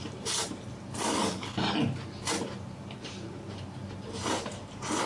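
A person slurping noodles off chopsticks: about six short, sharp slurps, four in quick succession, then a pause, then two more near the end.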